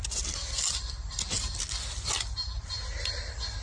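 Digging by hand in soil among tree roots: soft scraping with a few sharp clicks as the tool strikes or snips through roots, the loudest click a little past halfway, over a steady low rumble.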